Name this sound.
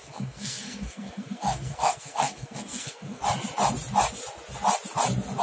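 pen on paper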